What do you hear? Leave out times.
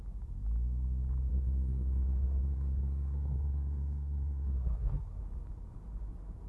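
Turbocharged Mazda MX-5 engine and road rumble heard inside the cabin.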